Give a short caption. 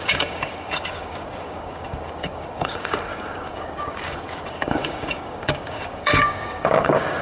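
Small clicks and scrapes of a screwdriver tip working at a tiny circlip to free the plastic governor gear on a Honda GX160 crankcase cover.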